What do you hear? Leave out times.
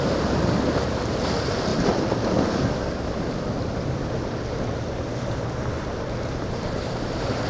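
Rough surf surging and breaking repeatedly, with wind buffeting the microphone, over a steady low drone of boat engines.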